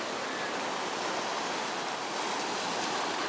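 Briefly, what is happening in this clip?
Sea surf.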